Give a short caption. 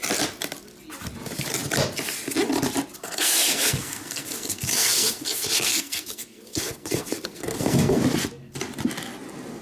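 A cardboard shipping case being handled and opened by hand: irregular cardboard scraping, rustling and knocks.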